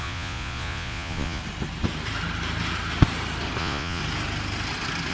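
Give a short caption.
Compact tracked skid steer loader's diesel engine running steadily as the machine drives.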